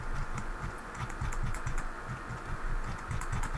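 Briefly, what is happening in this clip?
Typing on a computer keyboard: many light key taps in quick, irregular succession.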